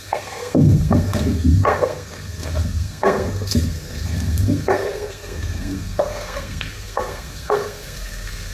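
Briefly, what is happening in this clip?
Sliced mushrooms and chopped onions frying in butter and oil in a non-stick wok, stirred with a wooden spatula.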